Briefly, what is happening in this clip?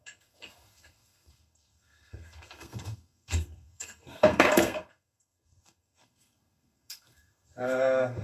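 Light clicks and knocks of a hand tool and metal parts being handled at a bicycle's handlebars.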